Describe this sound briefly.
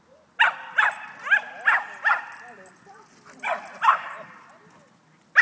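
Young Schapendoes dogs barking in play.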